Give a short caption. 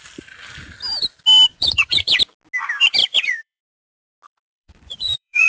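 A bird chirping in four short bursts of quick, high notes that sweep downward, with pauses between the bursts.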